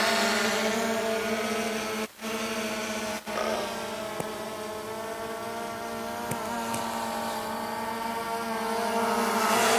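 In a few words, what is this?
drone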